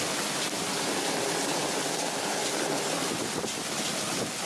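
Heavy downpour pelting the balcony and the leaves of a tree as a steady, dense hiss of drops.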